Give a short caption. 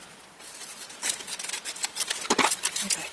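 Paper and cardstock handled on a tabletop: faint rustling as a card frame is moved about over a journal page.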